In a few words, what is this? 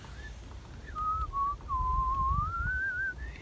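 stream, whistling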